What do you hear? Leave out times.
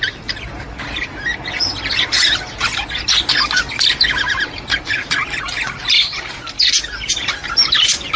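Budgerigars chattering continuously: a dense stream of rapid chirps and squawks.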